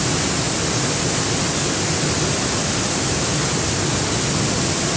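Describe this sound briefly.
Waterfall cascading over stepped rock ledges into a shallow pool: a loud, steady rush of falling water.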